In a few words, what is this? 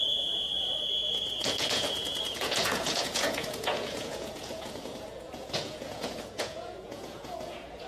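buzzer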